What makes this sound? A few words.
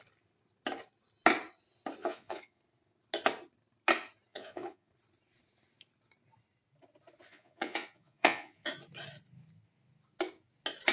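spoon stirring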